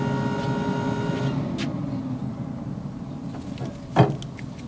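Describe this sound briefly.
Pellet grill's motor humming with a steady whine over a low rumble.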